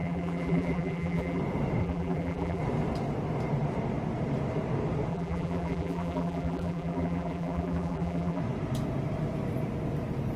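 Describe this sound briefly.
Bombardier C951 metro car running through a tunnel, heard from inside the passenger cabin: a steady rumble of wheels on rail with a faint high steady whine.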